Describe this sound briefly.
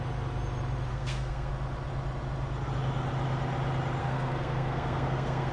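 Semi truck's diesel engine heard from inside the cab, pulling the truck along.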